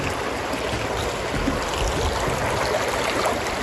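Shallow mountain river flowing over stones and gravel: a steady rushing wash of water.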